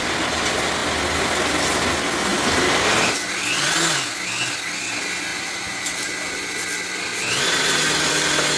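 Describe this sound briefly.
Countertop blender motor running under the load of a thick raw-potato batter.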